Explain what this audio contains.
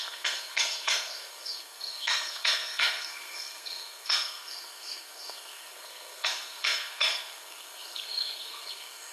Sound effects > Other mechanisms, engines, machines
Someone shaping stone in a rural area of Wales